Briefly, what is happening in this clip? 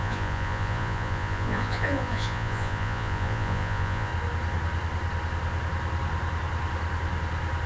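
Steady low electrical hum with hiss and a thin constant tone from the webcam's microphone.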